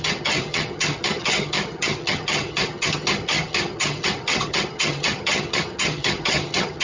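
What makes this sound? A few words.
relay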